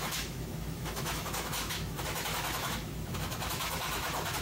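A stiff number 6 bristle brush scraping and scrubbing acrylic paint onto a canvas in several short, faint, scratchy strokes, about one a second.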